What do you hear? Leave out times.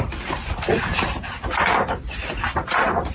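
A large picture book being handled and opened.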